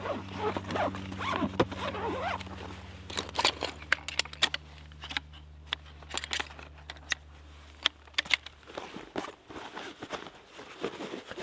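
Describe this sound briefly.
Folding camp furniture being set up: rustling fabric and a run of sharp clicks and knocks from the metal legs of a camp stool and table, with footsteps on moss and grass.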